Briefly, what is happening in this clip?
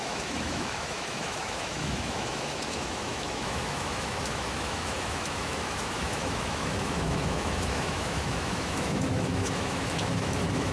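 Heavy rain falling steadily, with low rumbles of thunder rolling in several times.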